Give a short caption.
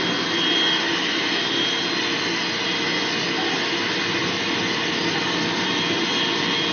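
Dog-grooming dryer blowing steadily.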